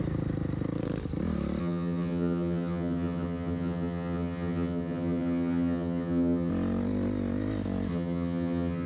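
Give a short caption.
Dirt bike engine running under load on a rough dirt trail, the pitch rising and falling as the throttle is opened and rolled off.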